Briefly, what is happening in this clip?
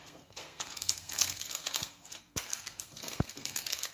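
Baking paper crinkling and rustling as it is folded and creased by hand around an upturned glass to shape a cupcake liner, with a few sharp clicks mixed in.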